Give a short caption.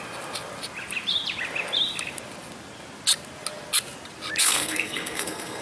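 A small ferro rod (Tortoise Gear Firefly) scraped with the spine of a Swiss Army knife's saw blade.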